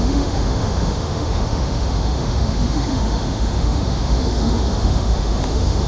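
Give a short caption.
Steady high-pitched drone of cicadas with a low wind rumble on the microphone and faint distant voices.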